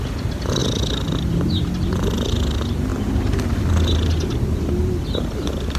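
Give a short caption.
Cat purring steadily at close range while being stroked, a low continuous rumble.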